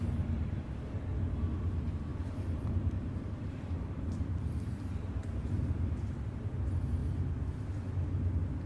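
Steady low outdoor rumble, with a faint high chirp about every two seconds.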